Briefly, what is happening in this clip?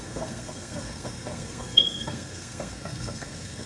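A long spoon stirring a drink in a glass container.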